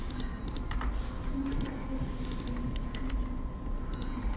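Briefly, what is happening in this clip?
Computer keyboard keys clicking in short irregular clusters as shortcuts and values are typed, over a faint steady hum.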